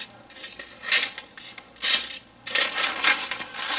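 A folding knife blade slicing through a sheet of paper: a few short cutting strokes, then a longer uneven cut near the end. The blade does not glide through cleanly but has to be pushed through the paper.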